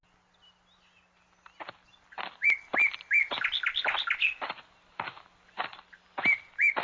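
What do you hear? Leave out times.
A bird chirping.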